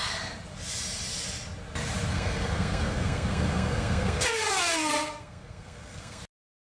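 Comedic fart sounds: a few short rasps, then a long, loud, buzzing fart, ending in a squeal that falls in pitch. It cuts off suddenly near the end.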